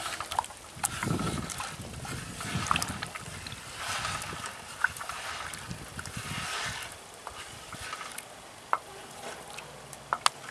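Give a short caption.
Wooden spoon stirring a steaming stainless-steel saucepan of sodium hydroxide dissolving in water, with a soft sizzling bubble and occasional light clicks of the spoon against the pan. The lye's exothermic dissolving is heating the water toward the boil.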